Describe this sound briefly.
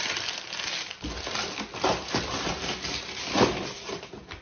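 Cardboard laptop box and its moulded pulp packaging tray being handled: irregular scrapes, rustles and knocks as the box is opened and the tray slid out onto the desk.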